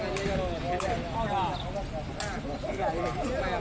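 Spectators chattering, with three sharp smacks about a second and a half apart: a sepak takraw ball being kicked back and forth in a rally.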